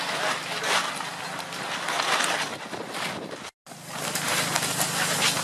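Wind buffeting the microphone and flapping the plastic tent sheeting, with a steady low hum underneath; the sound drops out for a moment about three and a half seconds in, then carries on.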